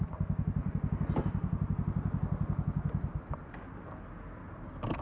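Aveta Ranger 110's small single-cylinder four-stroke engine idling with an even putter, then cut off about three and a half seconds in as the parked bike is switched off. A few clicks and rustles of handling follow near the end.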